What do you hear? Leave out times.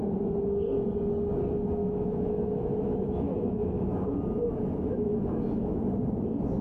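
Onboard running sound of a Keihan 13000 series electric train with Toyo IGBT VVVF traction: a steady wheel-and-rail rumble.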